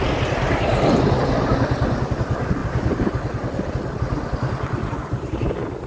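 A moving vehicle's engine and road noise, heard from the vehicle itself, with wind buffeting the microphone in rapid low thumps. The noise eases off about five and a half seconds in.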